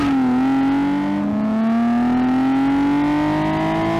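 Nissan 370Z's 3.7-litre V6 pulling hard through the gears on a no-lift-shift tune. It opens with a brief stuttering crackle as the shift is made flat-out, then the revs drop and climb steadily through the next gear.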